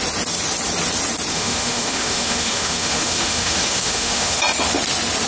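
Chopped bitter gourd peels and crushed seeds frying in hot oil with browned onions in a kadai: a steady sizzle, with a short knock about four seconds in.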